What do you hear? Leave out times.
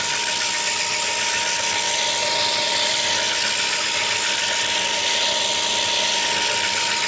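Carbide turning tool cutting a spinning epoxy-resin and golf-ball blank on a woodturning lathe: a loud, even scraping hiss with a steady high whine.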